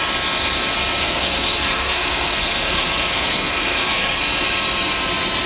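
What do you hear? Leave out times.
Electric drill running a paddle mixer steadily in a bucket of thick grey coating, a continuous motor whine with churning.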